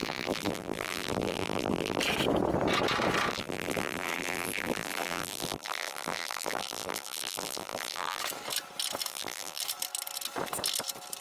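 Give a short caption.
Wrenches and hand tools clinking and scraping against the brake-line fittings and chassis of a Ford F-250 pickup as the lines are worked loose, mixed with loud bursts of rustling handling noise.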